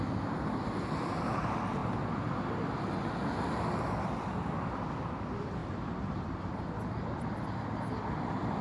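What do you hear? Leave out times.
A steady outdoor rumble of road traffic, continuous and even, with no single event standing out.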